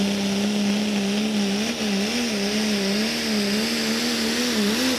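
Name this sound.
diesel truck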